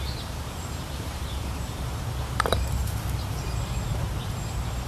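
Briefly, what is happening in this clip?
Steady low outdoor background rumble, with a few brief, faint high sounds.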